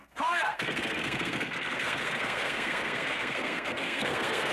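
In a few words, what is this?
gunfire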